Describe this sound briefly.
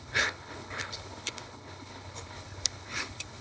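Ragdoll cat licking a Ciao Churu lickable paste treat from its tube, heard as faint, irregular wet licking and little mouth clicks.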